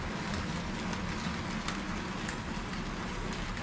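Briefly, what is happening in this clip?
Model train running: two Piko BR 189 electric locomotives hauling heavily loaded freight wagons, a steady whirr of motors and rolling wheels with a continuous patter of small clicks from the wheels on the track.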